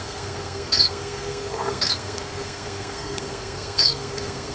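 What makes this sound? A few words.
kingfisher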